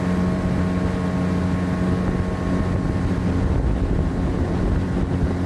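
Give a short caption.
A mid-1980s Yamaha 8 hp two-stroke outboard motor running steadily at an even pitch, driving a small aluminium boat.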